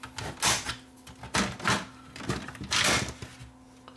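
Plastic exit-sign housing being prised open with a small screwdriver and handled on a wooden workbench: about five sharp plastic clicks and knocks as the front cover comes off.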